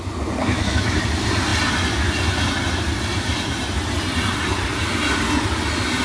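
A train passing close by on the line, the rush of its wheels on the rails building up over the first second and then holding steady and loud, with a faint high whine over it.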